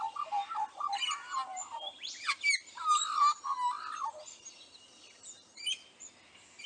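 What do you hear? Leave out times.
Wild birds singing.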